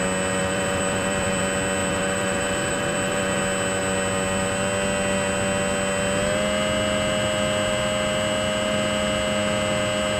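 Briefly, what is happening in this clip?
RC model plane's motor and propeller running steadily in flight, heard from on board as a constant whine.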